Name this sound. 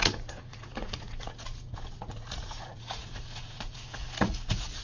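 shrink wrap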